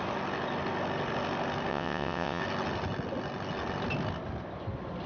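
An engine running steadily, with a low hum under a constant noisy wash and no change in speed.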